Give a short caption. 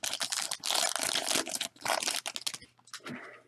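Silver foil wrappers of 2016 Panini Playbook football card packs being torn open and crumpled by hand.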